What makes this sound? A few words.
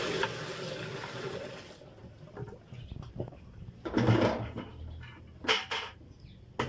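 washing machine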